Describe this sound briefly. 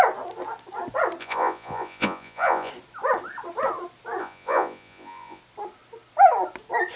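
A litter of two-week-old English Cream Golden Retriever puppies whimpering and squeaking almost constantly in many short overlapping calls as they squirm in a pile.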